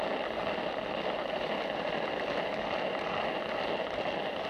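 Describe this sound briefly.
Model railway goods train running along the track, heard from a camera riding on the train.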